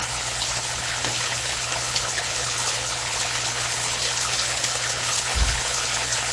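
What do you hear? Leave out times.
Chop steak of beef cubes, onion and zucchini in sauce sizzling steadily in a frying pan as it is stirred with a wooden spatula.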